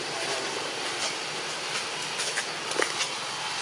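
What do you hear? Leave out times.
Steady outdoor background noise with indistinct voices.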